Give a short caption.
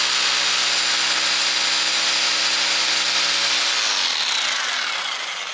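Einhell TC-RH 800 4F rotary hammer in hammer-drill mode, running steadily at full speed as a 10 mm bit drills into a concrete floor, going in easily without strain.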